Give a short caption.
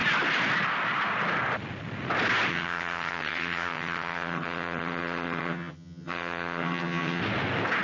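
Continuous din of an artillery and rocket barrage.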